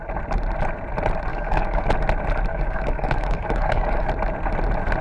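Wind buffeting the microphone on a moving bicycle, with a constant clatter of small knocks and rattles as the bike rolls over a rough dirt road.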